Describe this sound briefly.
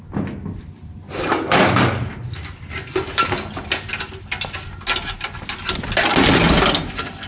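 Handling noise around aluminium PAR can lights on a truss bar as cables are hung on them: three bursts of rustling, knocks and light clanks, with scattered smaller knocks between.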